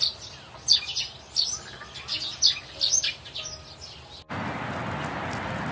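Birds chirping, many short calls in quick succession. About four and a half seconds in it cuts off abruptly and a steady, even rushing noise takes over.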